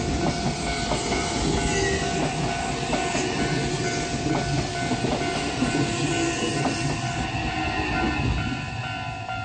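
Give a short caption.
Japanese level-crossing warning bell ringing steadily.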